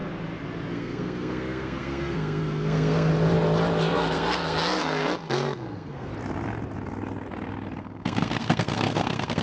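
Supercharged drag boat engines running hard, their pitch wavering as the boats race across the water. About eight seconds in it switches abruptly to a drag boat's blown engine idling close by, loud and choppy.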